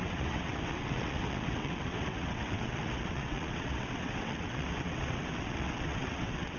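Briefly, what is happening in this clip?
Waterfall pouring over a rock ledge: a steady, loud rushing of falling water that does not change.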